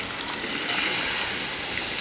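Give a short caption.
Liquid poured into a hot clay pot of frying onion masala, setting off a loud sizzling hiss.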